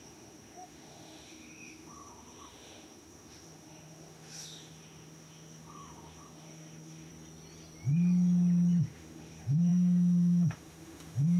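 Smartphone vibrating on a bed for an incoming call: starting about two-thirds of the way in, three low buzzes of about a second each with short gaps between.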